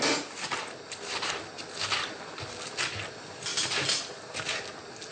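Kitchen clatter: dishes and cutlery being handled at the counter, an irregular run of clinks and knocks.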